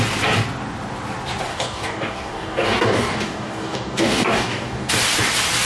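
Kitchen groceries being put away: items knocked and set down on refrigerator shelves, a few separate clunks, then the fridge door shutting and a cupboard door opening about four seconds in.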